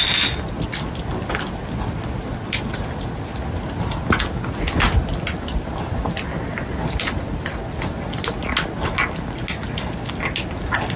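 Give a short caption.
Kittens eating from a plate: faint, irregular small clicks and smacks of chewing and of teeth on the plate.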